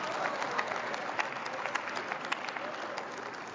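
Members of parliament applauding: many hands clapping in a dense patter that tapers off toward the end.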